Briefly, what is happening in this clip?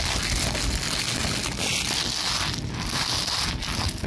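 Plastic shrink wrap being torn and peeled off a DVD case, a long run of crinkling and tearing.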